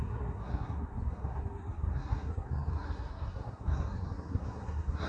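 Outdoor background: a low steady rumble with a few faint bird chirps over it, and a short burst of noise near the end.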